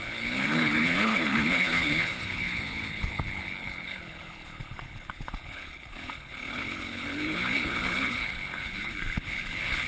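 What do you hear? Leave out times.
Suzuki RM-Z250 motocross bike's single-cylinder four-stroke engine, heard from a handlebar-mounted camera while the bike is ridden on a dirt track, revving up and down again and again.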